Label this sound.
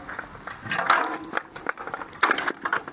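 water pump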